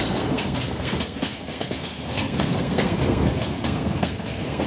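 Passenger train running along the track, heard at an open carriage door: a steady rumble of the carriages with a run of sharp wheel clicks over the rails.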